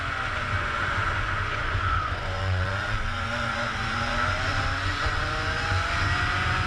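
Rotax Max 125cc two-stroke kart engine at high revs. The engine note drops about two and a half seconds in as the kart slows for a corner, then climbs steadily as it accelerates out. Wind rumble on the microphone underneath.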